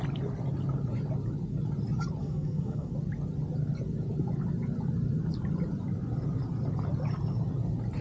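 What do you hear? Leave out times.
Canal water draining into a concrete culvert pipe: a steady low rumble of flowing water.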